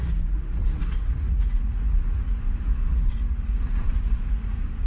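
City bus running along its route: a steady low rumble of engine and road, with a faint steady hum coming in about two seconds in.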